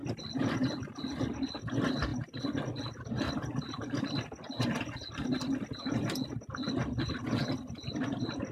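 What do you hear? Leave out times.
Whirlpool Vantage high-efficiency top-load washer agitating a load of bed sheets.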